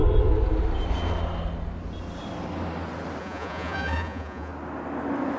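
Road traffic ambience over a steady low hum, with a short car horn toot about three and a half seconds in.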